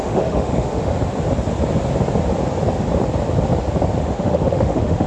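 Steady rumble of wind buffeting the microphone, over the constant wash of surf breaking on the beach.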